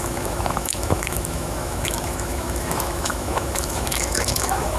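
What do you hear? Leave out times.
A boy chewing and eating soft rice and fish curry by hand, with scattered wet mouth clicks and smacks. A steady low hum runs underneath.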